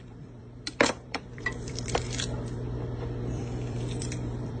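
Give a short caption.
Kitchen knife cutting raw rabbit meat off the carcass.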